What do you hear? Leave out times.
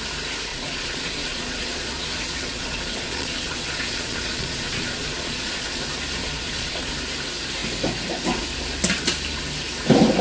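Chicken afritada sizzling and simmering steadily in a pan on a gas burner.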